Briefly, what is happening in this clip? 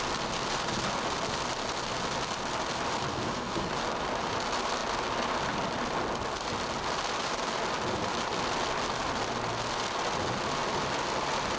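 Heavy rain on a moving car, heard from inside the cabin: a steady rush of rain and wet-road noise, with a low engine hum that shifts in pitch now and then.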